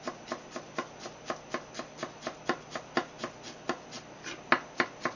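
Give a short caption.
Kitchen knife cutting peeled ginger on a wooden cutting board.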